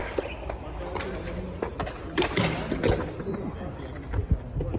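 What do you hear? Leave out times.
Skateboard wheels rolling on concrete.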